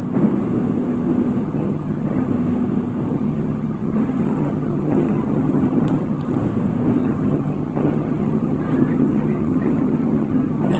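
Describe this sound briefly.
Steady running noise of a passenger train coach at speed, heard from inside the carriage, with a low hum that keeps breaking off and coming back.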